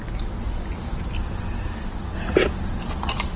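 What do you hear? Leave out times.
Lava slime, slick with baby oil, being squeezed and pulled between the hands, giving irregular wet clicks and squelches.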